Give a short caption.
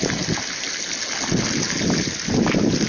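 Water running from a garden hose and trickling onto wet soil.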